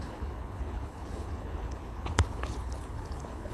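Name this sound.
pouring water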